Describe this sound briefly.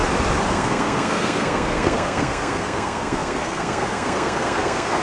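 Steady rushing of a small waterfall and creek.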